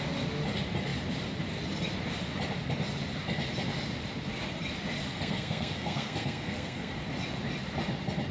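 Container freight train's wagons rolling past close by: a steady rumble of wheels on rail, with irregular clicks and clatters as the wheels run over rail joints and pointwork.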